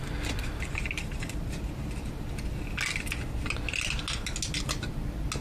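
A small plastic creamer portion cup with a foil lid being handled and opened: faint crinkling, scratching and scattered clicks, busiest about two and a half to four seconds in.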